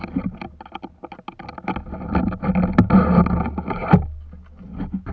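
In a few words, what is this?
water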